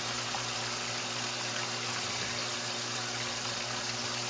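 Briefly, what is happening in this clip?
Thick-cut bacon sizzling in a frying pan: a steady hiss with scattered small pops and crackles.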